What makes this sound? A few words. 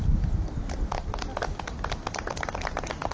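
clapping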